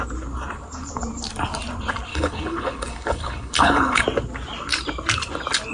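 A person eating curry and rice by hand: chewing with wet mouth smacks and clicks, irregular, the loudest a little before four seconds in.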